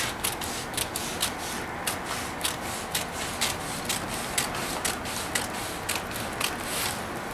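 Scissors snipping through a paper sewing pattern, a steady run of short cuts about three a second that stops near the end.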